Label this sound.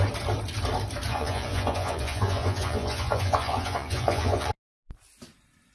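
water tap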